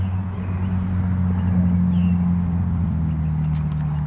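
An engine running steadily with a low hum, its pitch dipping slightly about two and a half seconds in. A bird chirps faintly a few times.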